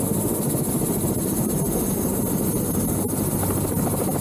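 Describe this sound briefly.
Airbus H125 helicopter running close by on the ground, its turbine engine and rotor making a loud, steady noise with a thin high whine over it.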